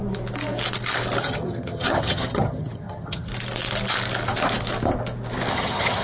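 Hockey card packs being crinkled and torn open by hand, with sharp clicks and snaps from handling the wrappers and cards, turning to a denser crinkling rustle from about five and a half seconds in.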